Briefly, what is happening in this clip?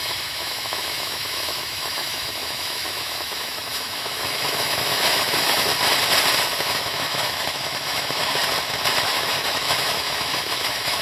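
Black Cat Tie Dye ground fountain firework spraying sparks: a steady hiss with crackling.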